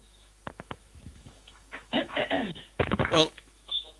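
Voices over a Skype call, sounding bad: a few brief clicks, then a short unclear phrase about two seconds in and a spoken "Well" near the end.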